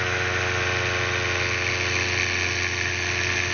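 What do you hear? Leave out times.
Paramotor engine and propeller running steadily in flight, a loud, even drone.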